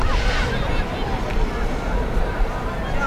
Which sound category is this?
Soundscapes > Urban